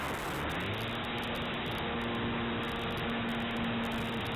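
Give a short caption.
Electric motor and propeller of a ParkZone Radian Pro glider running in flight under heavy wind rush on the onboard microphone.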